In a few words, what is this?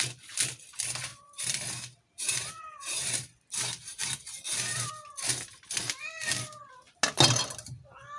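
fish scaling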